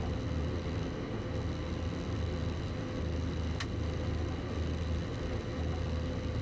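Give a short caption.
John Deere 9570 combine running steadily while harvesting soybeans, heard from inside the cab.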